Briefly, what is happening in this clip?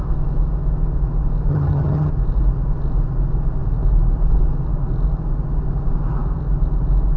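Ford Mustang driving at a steady speed, heard from inside the cabin.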